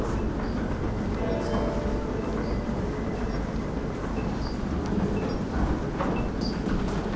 airport, narita, tokyo - silent corridors
Chiba Prefecture, Japan